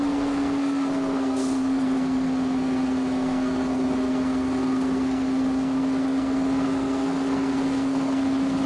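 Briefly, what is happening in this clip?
Inside the cabin of a Nova Bus transit bus at highway speed: the engine and drivetrain drone steadily over tyre and road noise.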